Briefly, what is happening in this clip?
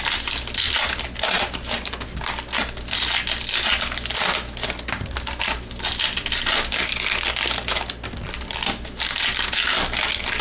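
Foil wrappers of Panini Prizm basketball card packs being torn open and crinkled by gloved hands, in irregular bursts of crackling.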